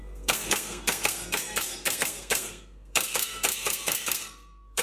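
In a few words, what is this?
airsoft rifle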